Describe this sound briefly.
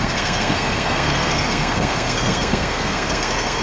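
Steady city street traffic: vehicle engines running and tyre noise at an even level, with no single event standing out.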